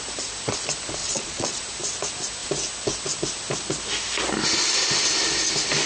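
Whiteboard marker writing on a whiteboard: short taps and scratches of the felt tip as letters are formed, with one longer drawn stroke a little past four seconds in.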